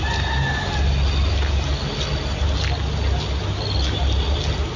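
Steady high-pitched insect chorus, with a few brief bird chirps and scattered small clicks over a low rumble.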